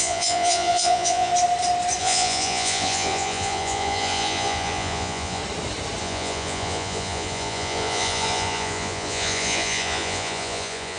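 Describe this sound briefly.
Southern Class 377 Electrostar electric multiple unit pulling out, its traction motors whining in a slowly rising pitch as it gathers speed.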